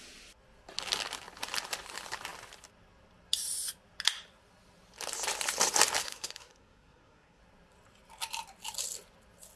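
Foil-lined snack bag crinkling in irregular bursts as it is handled and torn open, loudest about five and a half seconds in.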